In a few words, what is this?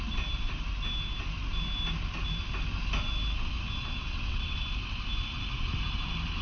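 truck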